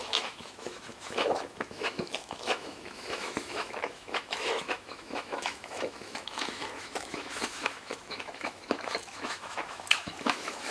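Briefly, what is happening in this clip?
A person biting and chewing a falafel wrap close to the microphone: a steady run of short, irregular crunching and mouth sounds.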